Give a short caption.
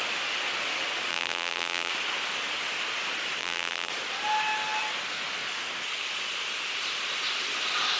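Märklin H0 model trains running on the layout's metal track: a steady rushing whir of small wheels and motors.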